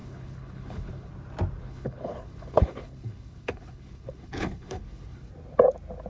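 Toyota Sienna minivan's engine idling steadily, heard from inside the cabin, with a scattering of short clicks and knocks from handling in the driver's seat; the loudest knocks come near the end.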